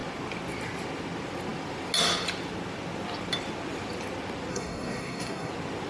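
A metal spoon clinks once sharply against a glass dish about one and a half seconds in, ringing briefly, with a faint tick a little over a second later; otherwise low room tone.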